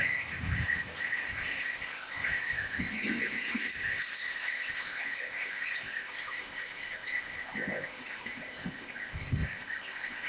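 Heavy rain falling steadily: a continuous hiss of the downpour with the patter and splashes of nearby drops. Short low thumps come now and then, the strongest near the end.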